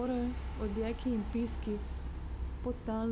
writing reading window, Karl Liebknecht Straße, Berlin, Germany - part 15